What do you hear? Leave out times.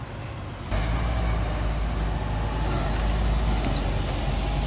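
Engine of a Hyundai 5-ton dump truck laden with soil, running as the truck drives away.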